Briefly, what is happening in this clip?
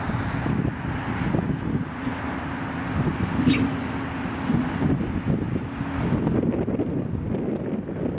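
Steady outdoor noise of wind on the microphone mixed with a low, continuous hum of distant road traffic.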